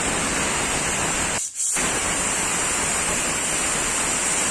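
Pressure cooker whistling: steam jets out under the weight valve in a steady hiss with a shrill high whistle tone, broken briefly once under two seconds in. The cooker has come up to pressure, the sign that the biryani rice inside is cooking on high flame.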